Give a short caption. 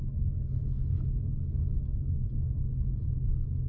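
Car driving on a city street, heard from inside the cabin: a steady low engine hum and road rumble.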